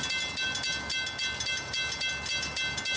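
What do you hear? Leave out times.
Railroad crossing bell ringing rapidly and steadily at the crossing.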